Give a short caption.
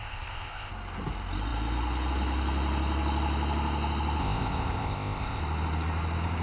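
Motor grader's diesel engine running as the machine works loose soil, its note shifting up and down with the load.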